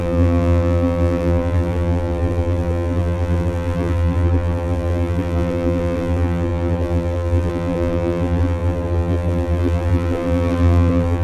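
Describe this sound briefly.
Takeuchi TB145 mini excavator running steadily under load, driving a hydraulic stump grinder that is grinding down a tree stump, heard from inside the cab. A steady engine drone with a strong hum, its pitch dipping slightly a few times as the load changes.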